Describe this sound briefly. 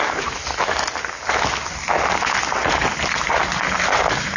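Footsteps walking on a dry dirt track, a slow, uneven run of steps.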